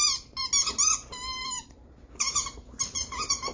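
Rubber squeaky toy squeaking over and over as a puppy bites and chews it: quick runs of short high squeaks, one longer drawn-out squeak about a second in, then a fast flurry of squeaks near the end.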